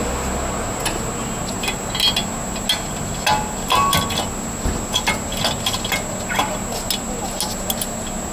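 Irregular light metallic clicks and taps as the cutting head of a DBL 3000 on-car brake disc lathe is handled and positioned around a brake disc, over a faint steady hum. One sharper clink about four seconds in rings briefly.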